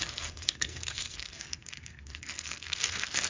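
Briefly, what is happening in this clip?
Plastic wrapping and cardboard packaging crinkling and rustling as the contents are pulled out of the box, a dense, irregular run of small crackles and snaps.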